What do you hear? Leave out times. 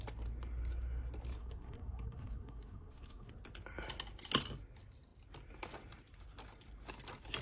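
Metal bangles and costume jewellery clinking and jangling against each other as hands rummage through a pile, in irregular bursts.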